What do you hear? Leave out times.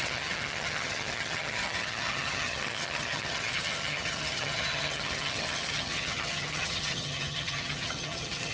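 Ballast train's hopper wagons rolling slowly past while crushed stone pours out of their open bottom chutes onto the track bed: a steady rattle and rush of falling stone over the rumble of wheels on rail. This is ballast being unloaded on the move.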